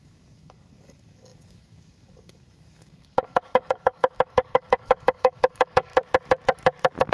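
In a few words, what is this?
knocking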